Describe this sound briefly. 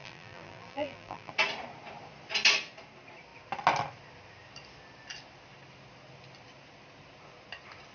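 Kitchen utensils clinking and knocking: a knife on a plastic cutting board and a metal spoon stirring chopped chicken sisig in a glass dish.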